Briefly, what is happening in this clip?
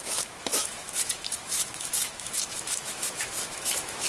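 A few sharp knocks.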